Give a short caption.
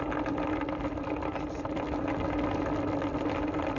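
Steady mechanical hum with one constant low tone over a rolling rumble, from a motorised machine moving along a tiled floor; it runs without a break.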